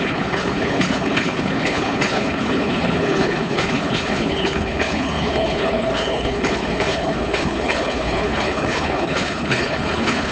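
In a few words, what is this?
passenger train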